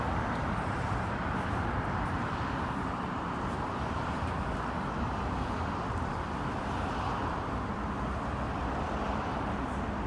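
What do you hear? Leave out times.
Steady outdoor background noise of distant road traffic, an even hum with no distinct events.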